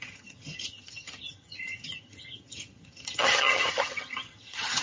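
Handfuls of wet banana-flower florets squeezed out and dropped into a metal bowl, with water dripping and small clicks, and two louder rustling splashes about three and four and a half seconds in. Birds chirp faintly.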